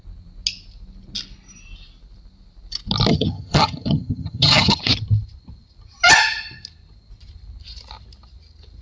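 Handling noise on a workbench as a laptop is shifted into position under a stereo microscope. A few light clicks come first, then a cluster of knocks and scrapes about three seconds in, and one sharp knock a little later.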